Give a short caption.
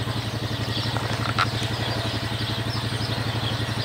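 A steady low hum of a running engine or motor, starting suddenly, with birds chirping here and there over it.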